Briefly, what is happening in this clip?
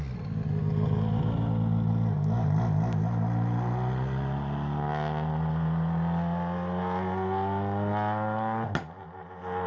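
Skoda Fabia R5 rally car's turbocharged 1.6-litre four-cylinder engine running steadily.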